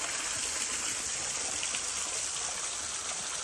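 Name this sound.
water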